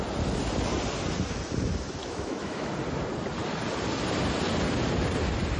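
Ocean surf washing onto a sandy beach, with wind buffeting the microphone in a low, gusty rumble. The wash swells louder in the second half.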